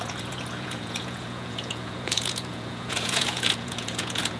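Water poured from a plastic specimen container into a plastic fish bag, faint, with a few short crinkles of the bag about two and three seconds in, over a steady low hum.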